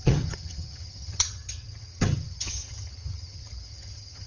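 Wire dog-crate trap being handled and taken apart: two heavy knocks about two seconds apart, each dying away briefly, with a sharp click between them. Night insects keep up a steady high-pitched chorus underneath.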